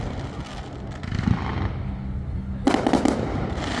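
Aerial fireworks bursting: one sharp bang at the start, then a quick cluster of four or five sharp bangs about three seconds in, with a hissing haze between and after them.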